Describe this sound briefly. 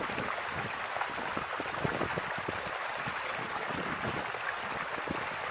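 Running water from a small stream.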